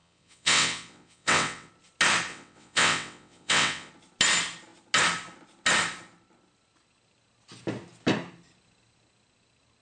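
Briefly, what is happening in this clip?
Non-marring hammer striking a stainless steak knife blade against the small anvil face of a cast iron bench vise, to flatten a bent point.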